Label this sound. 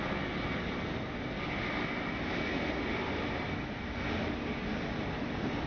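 jet airliner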